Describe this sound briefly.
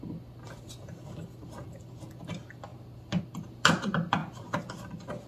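Small clicks and taps of a plastic switch cover plate and a screwdriver knocking against a dimmer switch and its wall box as the plate is test-fitted. The clicks are scattered.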